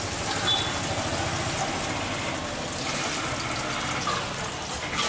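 Chicken pakora pieces deep-frying in a wok of hot oil, a steady sizzling hiss.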